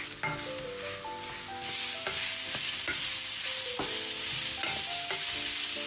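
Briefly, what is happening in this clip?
Shrimp sizzling in a stainless steel frying pan as the vodka cooks off, stirred with a wooden spatula that scrapes and taps against the pan.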